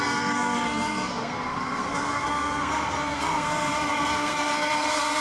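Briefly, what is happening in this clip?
Several radio-controlled racing boats running flat out, a high engine note from more than one boat whose pitch dips and climbs again several times as the boats ease off through the turns and accelerate out.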